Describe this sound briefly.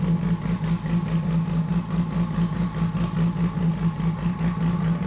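Twin-turbo Toyota 2JZ 3.0-litre inline-six in a land-speed streamliner, freshly started and idling steadily.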